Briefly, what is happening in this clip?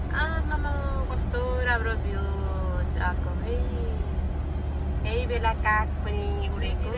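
Steady low rumble of engine and road noise inside a moving car's cabin, with a person's voice heard over it in two stretches.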